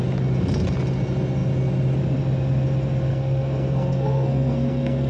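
Bus cabin noise at highway speed: a steady low drone of the engine and road, with a held tone above it.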